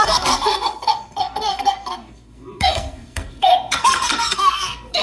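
A baby laughing in runs of high giggles, with a short pause about halfway and a couple of knocks just after it.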